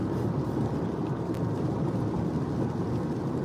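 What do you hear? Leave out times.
Steady road and engine noise inside a moving car's cabin, a continuous low rumble.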